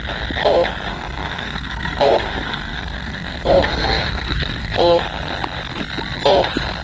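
An animal's short call, repeated five times at a regular pace of about one every one and a half seconds, over a steady high hiss.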